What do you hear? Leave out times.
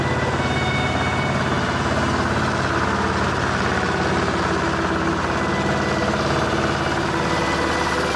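Diesel engine of a New Holland L445 skid steer loader running steadily as the machine drives up on a warm-up test run.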